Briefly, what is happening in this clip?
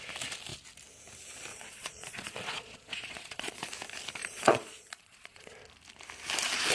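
Yellow padded envelope (bubble mailer) being handled.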